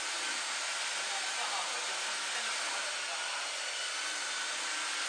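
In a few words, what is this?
paddle mixer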